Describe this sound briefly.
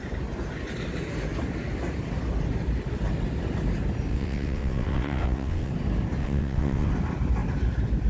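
Freight train cars (covered hoppers and tank cars) rolling past on the rails with a steady low rumble.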